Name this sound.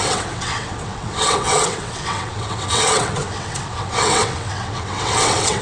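chisel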